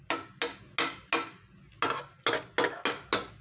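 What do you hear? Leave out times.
A metal spoon stirring rice and water in a stainless steel pan, clinking and scraping against the pan in quick runs of sharp knocks.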